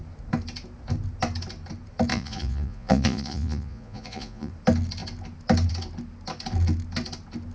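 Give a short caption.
Hand ratchet clicking in short, irregular runs as the sway bar bolts are tightened down, with a few sharper metallic knocks of the tool on the steel.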